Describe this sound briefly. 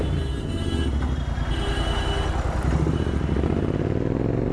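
Royal Enfield Interceptor 650's parallel-twin engine running steadily under way through an aftermarket exhaust.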